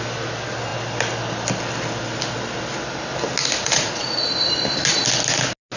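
Cardboard box and packaging of an inkjet printer being handled and opened: scattered sharp clicks and short crinkling rustles, busier in the second half, over a steady low hum. The sound cuts out completely for a moment near the end.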